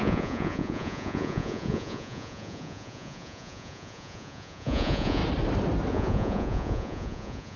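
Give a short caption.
Steady heavy rain with thunder rumbling over it again and again.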